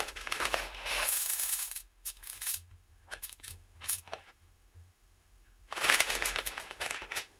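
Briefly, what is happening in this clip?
Crinkling of a coffee bean bag being handled and beans being weighed into a hand coffee grinder on a scale, in two rustling spells with scattered small clicks.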